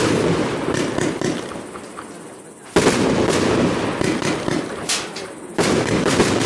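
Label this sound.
fireworks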